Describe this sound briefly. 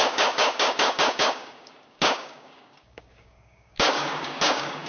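Glock pistol firing: a few single shots.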